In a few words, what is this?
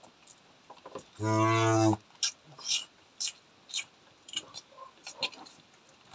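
cow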